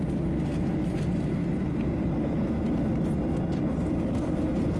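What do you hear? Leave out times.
Boeing 737-800 cabin noise during taxi: the CFM56-7B jet engines give a steady low rumble heard through the cabin.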